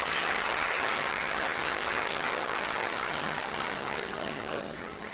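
Audience applauding, loudest over the first few seconds and tapering off near the end.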